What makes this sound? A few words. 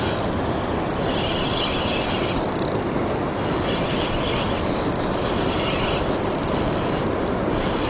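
fishing reel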